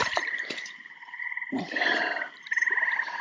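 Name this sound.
frog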